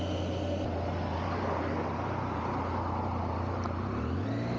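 Triumph Tiger 800's three-cylinder engine running at low riding speed, with wind and road noise. The engine note is steady and low, then steps up in pitch about four seconds in.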